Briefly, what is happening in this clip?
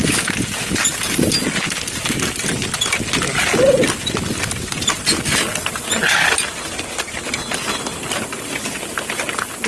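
A pair of harnessed donkeys walking and pulling a cart over gravel: a steady patter of hoofbeats and crunching gravel.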